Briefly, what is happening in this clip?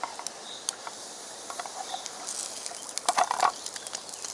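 Patty frying in oil in a small pan.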